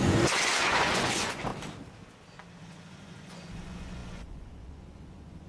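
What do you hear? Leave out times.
Car heard from inside the cabin, engine running with a steady hum.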